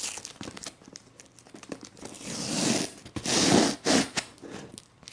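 Clear packing tape being peeled and ripped off a cardboard box, in a series of rasping tears, the longest and loudest around two and a half and three and a half seconds in.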